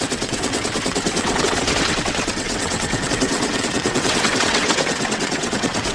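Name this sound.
machine gun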